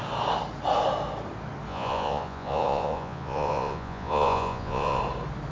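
A person breathing forcefully in short, repeated gasps, about seven in a row at roughly one a second, as in a breathing exercise of gulping air.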